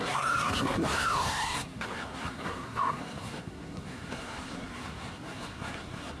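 Tent door zipper pulled open in one long rasp, about a second and a half, its pitch wavering as it runs around the curve of the door. It is followed by a few short scrapes and rustles of tent fabric, then a steady outdoor hiss.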